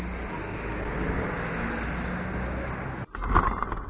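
A vehicle engine runs steadily at low speed, with road and street noise. About three seconds in, the sound drops out for an instant and comes back louder.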